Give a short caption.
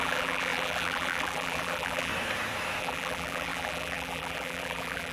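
KATO HO-gauge KiHa 58/KiHa 65 diesel railcar model running on the layout track: a steady whirr of the motor car's drive and the wheels on the rails, slowly fading as it moves away. It runs smoothly, its motor car stripped and cleaned and its pickup plates polished.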